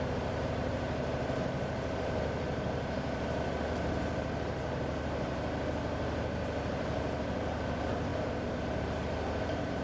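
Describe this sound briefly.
CNC machining center milling under flood coolant: the spindle and cutter run steadily through the cut, with a constant high whine over the cutting and coolant noise. This is a cutting test of the finned tool holder.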